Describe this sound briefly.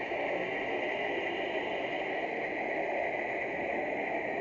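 Steady hiss-like noise with no distinct events.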